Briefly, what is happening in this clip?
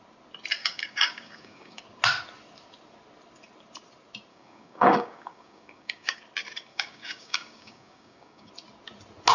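Brass parts of a pair of antique binoculars being fitted and handled: scattered light clicks and small metallic taps as the hinge bridge goes onto a leather-covered barrel.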